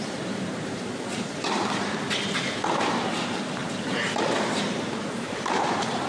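Tennis ball struck back and forth with rackets in a rally, four sharp hits about a second and a half apart, echoing in an indoor arena.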